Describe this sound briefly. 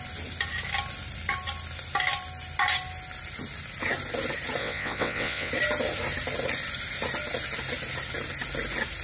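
Sliced onions and tomato pieces sizzling in hot oil in a metal pot, stirred with a steel ladle that scrapes and clinks against the pot's sides again and again.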